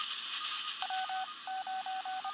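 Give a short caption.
Audio from a one-transistor super-regenerative shortwave receiver being tuned across the 40-metre amateur band, played through a small speaker. Hiss runs under whistling tones that slide up and down in pitch as the tuning sweeps past signals.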